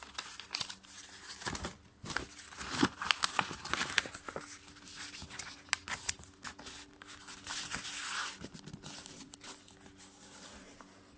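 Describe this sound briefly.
Sheet of A5 copy paper rustling and crinkling in irregular bursts as a paper airplane is folded by hand and its creases pressed flat against a tabletop, with small clicks from the pressing.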